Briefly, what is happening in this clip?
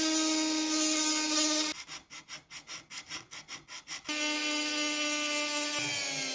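Flexible-shaft rotary tool running with a steady whine while sanding plywood with a small sanding drum.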